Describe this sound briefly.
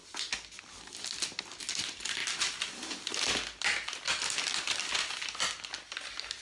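Brown kraft wrapping paper being folded back and pulled off a cardboard box by hand: continuous crinkling and rustling with sharp crackles.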